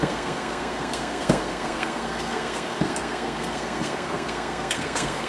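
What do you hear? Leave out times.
Mouth sounds of someone chewing and eating: irregular soft clicks and smacks, over a steady low room hum.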